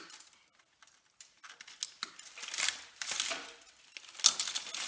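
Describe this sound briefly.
Cut copper stator windings clattering and clinking as they are pulled out of a large generator stator by hand, with irregular knocks and scrapes of metal on metal.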